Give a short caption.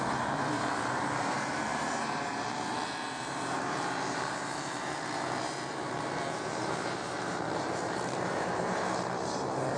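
A pack of off-road motorcycles racing on sand: many engines running hard at once, their pitches sliding up and down as they rev and shift.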